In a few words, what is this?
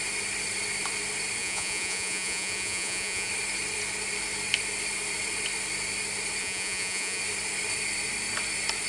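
egg cracking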